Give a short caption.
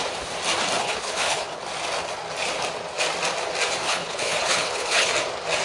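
Motorised Lego 60197 passenger train with a long string of wagons running on plastic track: a steady whirring rattle of motors and wheels.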